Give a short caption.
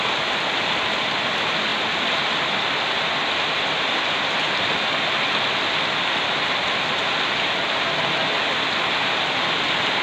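Heavy rain with muddy runoff water rushing through a flooded yard: a steady, unbroken rush of water.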